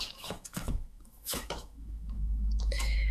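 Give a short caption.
Hand-shuffled deck of oracle cards.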